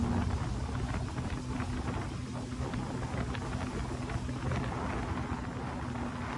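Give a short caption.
Jet ski engine running steadily at speed, a constant hum over the rush of water and wind.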